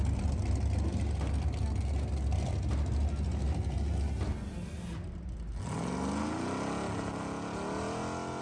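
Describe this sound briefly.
Drag-racing cars at full throttle, a loud, dense engine rumble.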